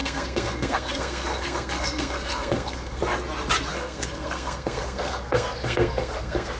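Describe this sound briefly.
Wooden spatula stirring thick pancake batter in a metal saucepan: a soft, steady scraping, with a few sharp knocks of the spatula against the pan.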